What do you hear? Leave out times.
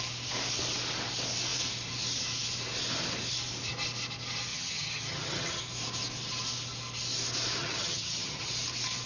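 Cloth rubbing finishing oil into a hardwood cutting board: faint, repeated wiping strokes, over a steady low hum.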